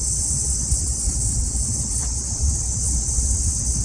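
Steady high-pitched insect chorus, with a faint low rumble beneath it.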